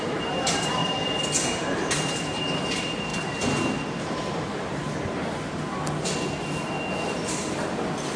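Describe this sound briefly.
New York City subway station ambience: a steady rumble of trains echoing through tiled passageways. A thin high whine comes and goes over it, and sharp clicks are scattered through it.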